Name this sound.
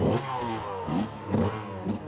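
dirt bike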